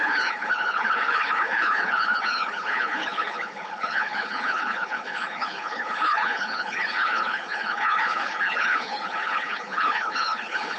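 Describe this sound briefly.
A large flock of geese calling in a dense, continuous chorus of overlapping honks.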